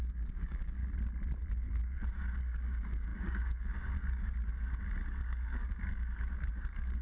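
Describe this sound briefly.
Steady rumble and rattle of a mountain bike riding a dirt trail, heard through a camera mounted on the seatpost: tyre and frame vibration shaking the camera, with scattered clicks and knocks from the bumps.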